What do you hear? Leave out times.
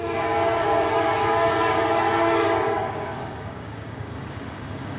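Air horn of an approaching Norfolk Southern GE Dash 9-44CW diesel locomotive.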